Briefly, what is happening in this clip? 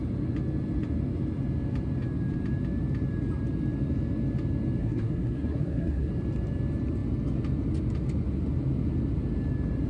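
Steady engine and airflow roar inside the economy cabin of a Boeing 767-300ER airliner.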